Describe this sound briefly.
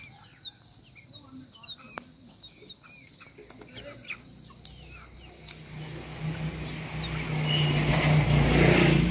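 A flock of hens foraging on gravel: scattered clucks and pecking clicks, with many short high chirps.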